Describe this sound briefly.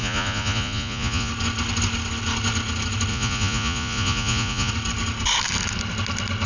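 Snowmobile engine idling with a steady hum.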